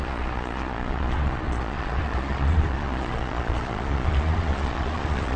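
Steady low rumble of passing vehicles in a city street.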